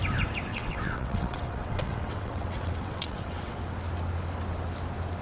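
A bird trilling, a rapid run of short high notes with a few falling chirps, which ends about a second in. A few sharp clicks follow, and a low steady hum comes in near the end.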